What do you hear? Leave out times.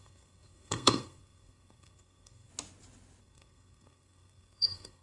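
A few faint, separate clicks of push buttons being pressed on a Pioneer Carrozzeria FH-P80M car stereo head unit.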